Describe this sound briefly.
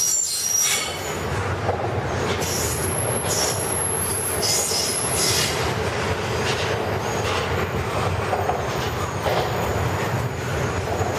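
Double-stack intermodal well cars of a freight train rolling past: a steady rumble of steel wheels on rail.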